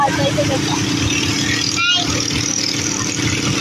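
Motor rickshaw engine running steadily as it drives, heard from inside the open cabin as a constant low hum and rumble. Brief voices come near the start and about two seconds in.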